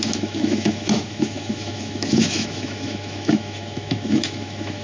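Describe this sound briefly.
Bursts of rapid light clicking and rattling: a ratchet driver undoing small size 8 hex-head screws and the screws and plastic ECU box lid being handled.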